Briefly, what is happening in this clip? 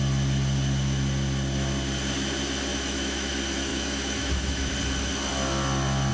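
Fadal CNC vertical mill machining an aluminum footpeg under flood coolant: steady spindle whine and coolant spray.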